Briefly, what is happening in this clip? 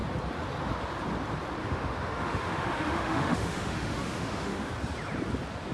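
City street traffic with wind rumbling on the microphone.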